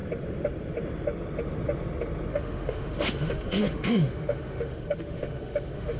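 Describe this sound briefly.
Vehicle on the move, heard from inside.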